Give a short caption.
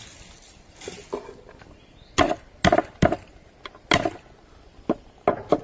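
Cleaver chopping garlic on a wooden cutting board: a few single strokes.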